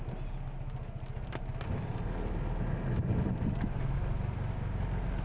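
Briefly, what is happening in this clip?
Car running with steady engine and road noise, a continuous low rumble with no sharp events.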